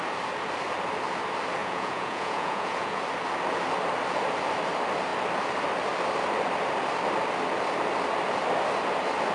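Running noise inside the motor car of a JR West 223 series 1000-subseries electric train (KuMoHa 223-1008): a steady rush of wheels on rail and running gear, growing a little louder from about three and a half seconds in.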